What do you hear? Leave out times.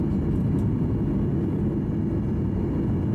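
Steady low rumble of engine and airflow noise heard inside the cabin of a Boeing 737-800 on approach with its flaps extended, its CFM56-7B turbofans running evenly with no change in level.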